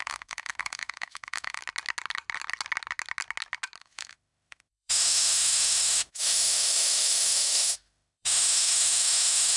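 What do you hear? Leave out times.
Aerosol spray paint can shaken hard.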